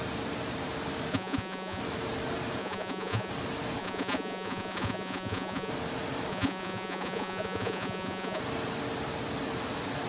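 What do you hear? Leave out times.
Steady background noise of an indoor water park: an even rush of running water and air handling.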